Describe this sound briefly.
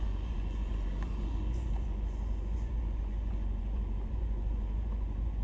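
Steady noise of heavy rain on a street.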